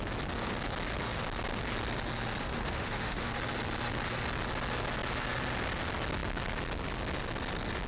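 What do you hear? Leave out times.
BMW K1200R Sport's inline-four engine running at a steady cruising pace, with a low engine note under heavy wind rush on the onboard microphone.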